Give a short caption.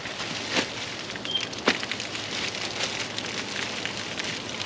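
Potatoes being laid by hand on banana leaves in an imu pit: light knocks and leaf rustles.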